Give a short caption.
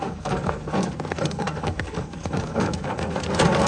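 Rain pattering on a car's roof and windshield, heard from inside the car with its engine off.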